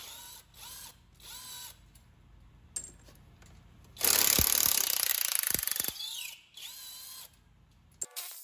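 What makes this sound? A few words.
power tool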